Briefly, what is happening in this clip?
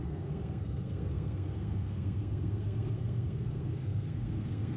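Car ride heard from inside the cabin in the rain.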